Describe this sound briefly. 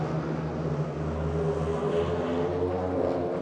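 Speedway motorcycles racing, their single-cylinder engines running hard together.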